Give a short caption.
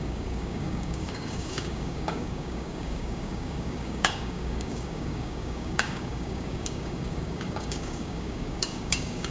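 A metal slotted spoon stirs a pot of minced jute-leaf (molokhia) stew, clinking now and then against the pot, about a dozen irregular clicks. A steady low hum runs under it.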